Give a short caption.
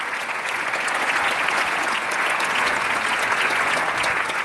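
A large crowd applauding, a dense, steady clapping that goes on without a break.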